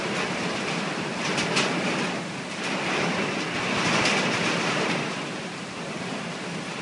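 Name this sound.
rain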